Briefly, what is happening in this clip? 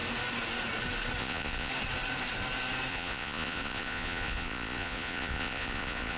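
Small off-road engine running under throttle while being ridden, revs rising and falling as the rider speeds up and eases off, with a few knocks from the ride.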